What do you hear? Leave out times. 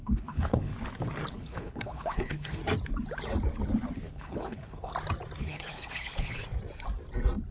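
Knocks, clicks and rattles of fishing rods and tackle being handled and bumped against a plastic kayak, over a steady low rumble.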